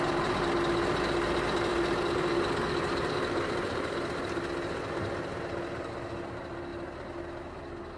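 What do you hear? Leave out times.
Scania R560's 16-litre V8 diesel idling steadily.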